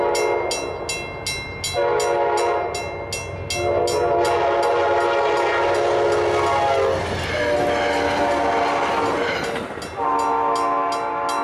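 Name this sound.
train horn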